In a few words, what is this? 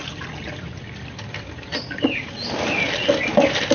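spin mop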